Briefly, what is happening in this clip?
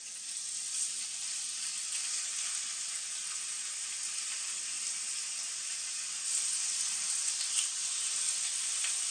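Thin slices of beef shoulder loin sizzling steadily in rendered beef suet in a cast-iron sukiyaki pot.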